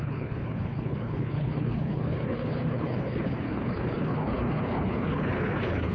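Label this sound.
road traffic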